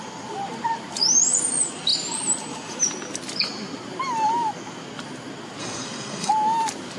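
Forest birdsong: high whistles sweeping upward and short chirps in the first half, then a few faint, wavering lower calls.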